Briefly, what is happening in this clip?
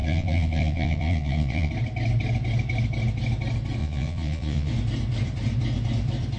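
1966 Chevy fleetside shortbed pickup's engine idling steadily, at an even, unchanging pitch.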